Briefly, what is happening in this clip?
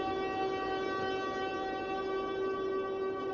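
Civil-defense air-raid siren wailing.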